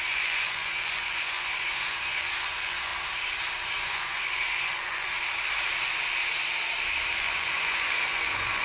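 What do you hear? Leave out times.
Garden hose spray nozzle hissing steadily as a fine spray of water falls on leafy shrubs.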